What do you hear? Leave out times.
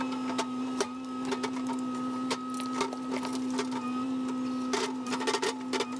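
Kubota KX080 diesel excavator at work: a steady engine drone with many sharp knocks and scrapes as the bucket works concrete, rock and dirt.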